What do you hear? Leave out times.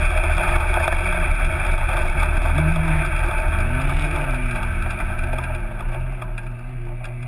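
Nissan VQ30 twin-turbo V6 of an off-road buggy heard from on board.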